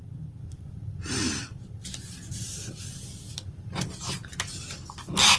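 Cardstock strips being slid, pressed and rubbed down on a cutting mat, with a hissing rub in the middle and two short scratchy strokes of a repositionable tape runner near the end.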